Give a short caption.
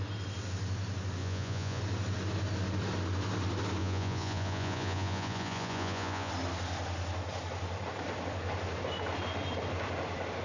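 A WDP4B diesel locomotive passing at speed.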